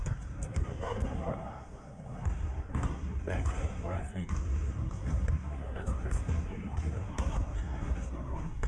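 Basketballs bouncing on a gym floor in the background, irregular thuds, under a man talking.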